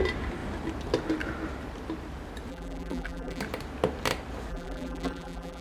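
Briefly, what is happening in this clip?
Lid being pressed onto an empty glass blender carafe and a clear plastic centre cap pushed into it.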